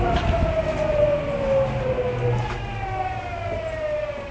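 Tokyu 9000 series GTO-VVVF inverter and traction motor whine heard from inside the carriage, over the low rumble of the wheels. The whine slides down in pitch, jumps back up about two-thirds of the way through and slides down again, the stepped falling whine of the train slowing.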